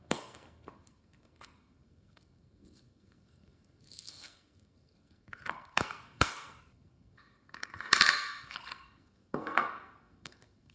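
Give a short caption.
Small plastic containers handled and snapped open over a dish of slime, with sharp plastic clicks and snaps and bursts of rustling.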